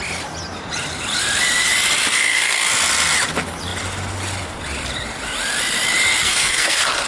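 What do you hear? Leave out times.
ZD Racing EX-16 1/16-scale RC drift car's brushless motor whining under repeated bursts of throttle.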